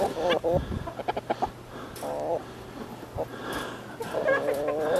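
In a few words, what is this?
chicken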